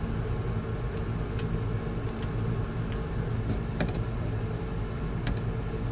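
A steady machinery hum, with a few light metal clicks of an open-end wrench working the brass hydraulic hose fittings on the autopilot pump.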